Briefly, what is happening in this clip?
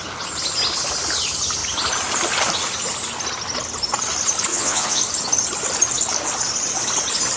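Outdoor ambience.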